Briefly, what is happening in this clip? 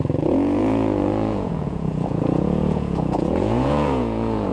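Enduro dirt bike engine running under load, its pitch rising and falling again and again as the throttle is opened and closed.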